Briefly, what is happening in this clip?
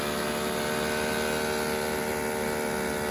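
Vintage snowmobile's two-stroke engine running at steady speed while under way.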